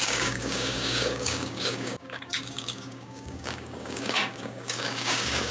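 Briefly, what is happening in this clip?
Close-up crunching bites and chewing of battered deep-fried vegetables (Korean twigim), with many short crisp crackles.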